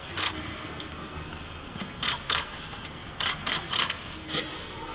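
A camera shutter clicking about seven times at uneven intervals, some clicks in quick pairs, over a low steady hum of room noise.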